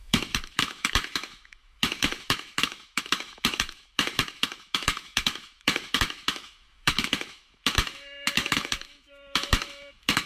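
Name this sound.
revolver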